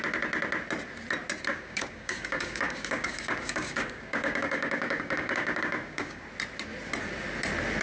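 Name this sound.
metal spatula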